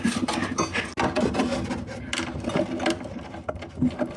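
Irregular small metal clicks and clinks of bolts and washers being handled and fitted into the fairing's lower support bar.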